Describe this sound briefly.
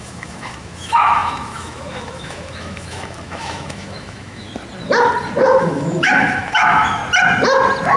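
Young female puppy barking.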